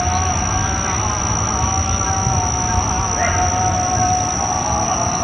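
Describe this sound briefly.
Steady, high-pitched insect drone with fainter, steady lower tones underneath.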